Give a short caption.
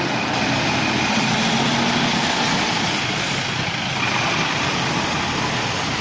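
Road traffic rounding a hairpin bend: lorry, car and motorcycle engines running steadily.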